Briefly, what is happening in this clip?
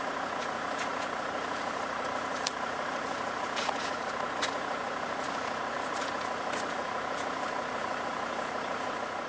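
A vehicle engine idling steadily.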